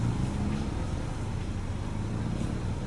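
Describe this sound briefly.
A motor vehicle's engine running: a low, steady rumble with a slight waver in pitch.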